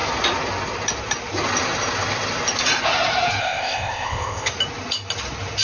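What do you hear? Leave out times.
Workshop machinery running with a steady low hum.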